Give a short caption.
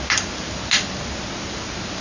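A few small, sharp clicks of fly-tying tools being handled over faint room tone.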